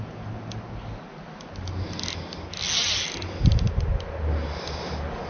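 Large-arbor fly reel's drag clicking in irregular spurts as a hooked fish pulls line off, with a short hiss about two and a half seconds in and a low rumble of wind or handling underneath.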